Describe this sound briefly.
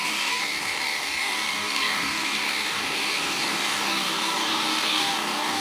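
Angle grinder with a thin cutting disc running and cutting along a painted boat hull's edge, its whine wavering in pitch as the disc is loaded.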